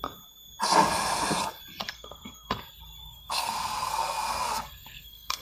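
Aerosol can of foaming AC cleaner sprayed into a car's dashboard air vent in two hisses, a short one about half a second in and a longer, steady one of about a second and a half, with a few light clicks between them.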